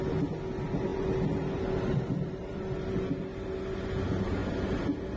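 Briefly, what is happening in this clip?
JR West 115 series 3000-subseries electric train running at a steady speed, heard inside the car with the windows fully open: a steady whine of one pitch from the motors over a heavy rumble and rushing air.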